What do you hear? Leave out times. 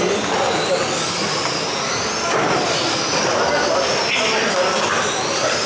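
Electric RC touring cars racing: their motors whine high, rising and falling over and over as the cars accelerate and brake. Background chatter runs underneath, with a few sharp knocks.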